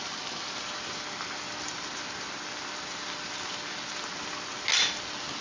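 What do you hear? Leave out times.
Mushrooms and red wine in a sauté pan reducing over high heat, a faint steady sizzling hiss.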